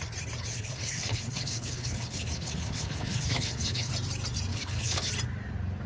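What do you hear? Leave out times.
A large fish knife being sharpened on a round sharpening stone.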